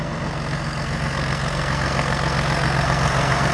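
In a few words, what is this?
tractor engine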